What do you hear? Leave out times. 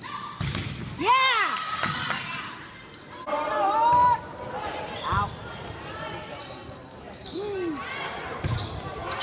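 Indoor volleyball play on a hardwood gym court: repeated sharp hits of the ball and short squeaks of shoes on the floor, with voices of players and spectators echoing in the hall.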